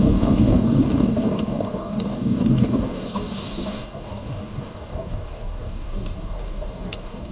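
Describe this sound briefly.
Scuba regulator breathing underwater.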